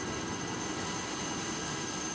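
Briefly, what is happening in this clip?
Helicopter engine running steadily, a continuous rushing sound with a thin, constant high whine and no change in level.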